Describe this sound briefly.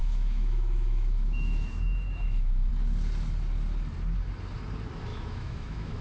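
A Volvo B7TL bus's 7.3-litre diesel engine and running gear rumble steadily as the bus drives along, heard from inside the bus.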